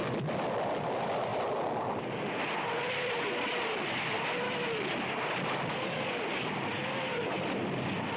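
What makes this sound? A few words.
artillery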